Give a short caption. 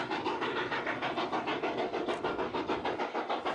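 Narrow-gauge steam locomotives hauling freight: a steady, rhythmic working exhaust with the wheels of the boxcars clattering over the rail joints.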